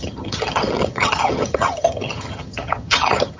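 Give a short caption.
Close-up chewing of powdery, slushy ice.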